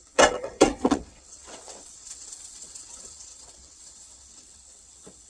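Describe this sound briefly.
Dishes, pans and utensils being handled at a small kitchen counter: irregular clunks and clatters, several of them sharp and loud.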